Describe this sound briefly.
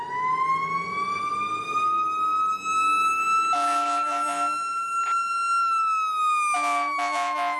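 Fire engine siren on a slow wail.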